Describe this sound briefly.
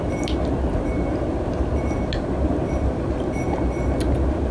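Metal spoon clinking against a glass dessert bowl while stirring yogurt: a scattering of light, separate clinks.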